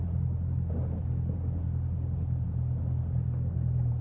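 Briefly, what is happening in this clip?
Outboard motor of an inflatable boat running steadily under way, a constant low drone.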